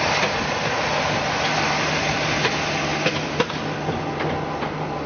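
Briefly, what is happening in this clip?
1965 Pontiac GTO's 389 V8 idling steadily under the open hood.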